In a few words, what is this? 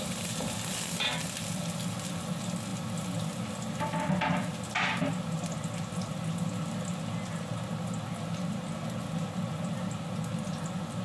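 frying food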